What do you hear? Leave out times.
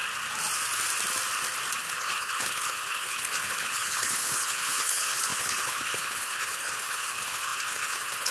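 A steady hiss with scattered faint crackles and ticks.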